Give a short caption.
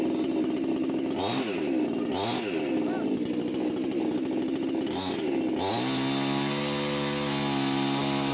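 A 60 cc two-stroke chainsaw with a 28-inch bar idles with a couple of quick throttle blips.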